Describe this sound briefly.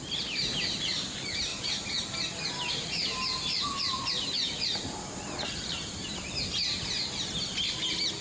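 Birds chirping in a busy, continuous stream of short, quick high chirps.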